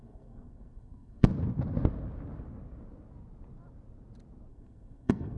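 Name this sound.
fireworks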